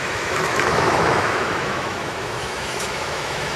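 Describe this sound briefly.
Road traffic: vehicles passing one after another, each swelling and fading, over the low hum of engines.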